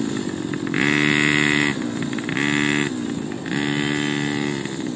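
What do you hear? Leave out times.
Small 49cc petrol engine of a kids' mini ATV running while it is ridden.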